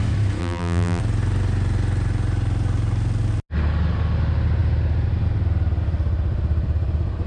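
Motorcycle engine running steadily while riding, with road and wind noise; the sound cuts out for an instant about three and a half seconds in, then resumes.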